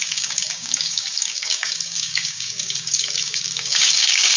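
Chicken leg pieces deep-frying in hot oil in a pan: a steady sizzle with scattered crackles and pops, turning to a louder, more even hiss about four seconds in.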